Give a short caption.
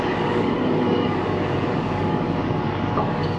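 A 70-ton rotator wrecker's diesel engine running at raised idle to drive its hydraulics, a steady, loud mechanical drone with a hum in it while the rig is worked from the rear controls.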